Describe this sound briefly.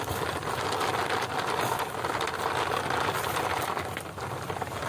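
Plastic toy dump truck pushed by hand over dry cracked earth and grass, its hard plastic wheels and body rattling and scraping without a break, with many small clicks.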